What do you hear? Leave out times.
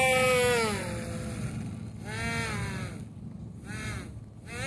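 Electric motor of a scratch-built foam-board RC plane throttled up with a rising whine and a rough, rattly hiss.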